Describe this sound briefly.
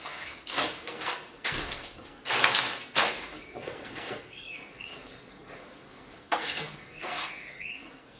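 A plasterer's hand tool spreading cornice cement onto a plaster ceiling panel.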